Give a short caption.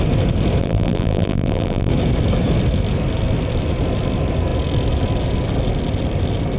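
Rumbling road and wind noise from a vehicle rolling over cracked asphalt.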